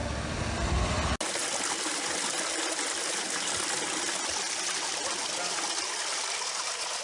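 Small waterfall spilling down between boulders into a rocky pool: a steady rush of splashing water that starts abruptly about a second in and cuts off just before the end. Before it comes a low rumble.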